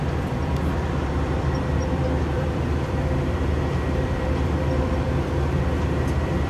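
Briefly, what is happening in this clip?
Engine of a self-propelled farm machine heard from inside the cab, a steady low drone.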